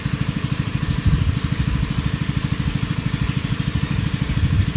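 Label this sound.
engine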